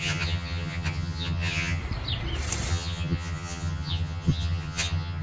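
Birds chirping, a string of short falling calls, over a low steady rumble, with a few brief knocks in the second half.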